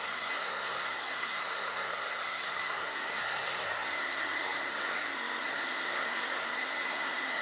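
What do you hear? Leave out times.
Ossel P431 corded jigsaw running under load, its blade sawing a curve through a 1.5-inch-thick board of jati Belanda wood.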